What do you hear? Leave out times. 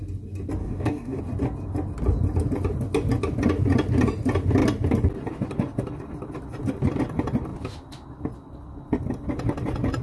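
Wire whisk beating cocoa powder and water in a glass bowl: rapid scraping and clinking of the wires against the glass.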